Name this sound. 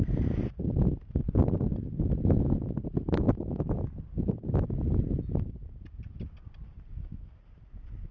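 dog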